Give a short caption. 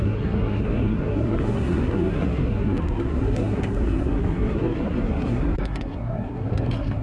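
Interior noise of a vehicle driving in high winds: a steady rush of wind and road noise.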